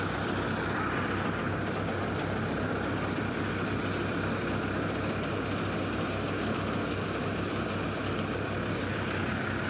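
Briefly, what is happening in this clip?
Pearl millet threshing machine running steadily: a loud, even mechanical drone with a low hum, unbroken throughout.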